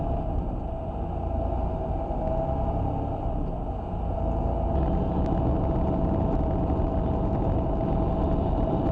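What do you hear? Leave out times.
Steady diesel engine and road rumble heard inside a semi truck's cab.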